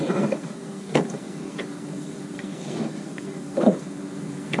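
An electric trolling motor hums steadily on the jon boat's bow, and a few sharp knocks land over it, the loudest near the end.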